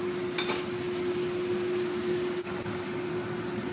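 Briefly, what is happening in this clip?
Chicken curry with potatoes simmering and sizzling in a wok.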